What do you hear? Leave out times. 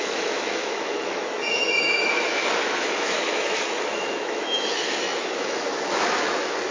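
Factory machinery of a solar water heater conveyor line running with a steady, noisy hiss and hum.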